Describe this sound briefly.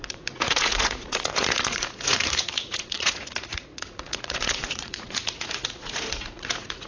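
Plastic snack bag crinkling and crackling as it is handled and pulled open by hand.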